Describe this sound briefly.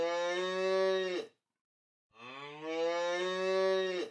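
A cow mooing.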